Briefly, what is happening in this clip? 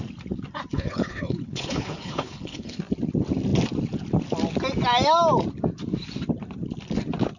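Wind and choppy water washing against the hull of a small wooden outrigger boat at sea, with wind buffeting the microphone.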